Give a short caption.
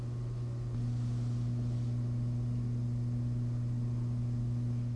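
Room tone: a low, steady electrical-sounding hum with faint hiss.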